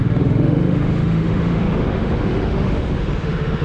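KTM 390's single-cylinder engine running. It is a little louder and smoother for the first couple of seconds, then settles back into its pulsing idle beat near the end.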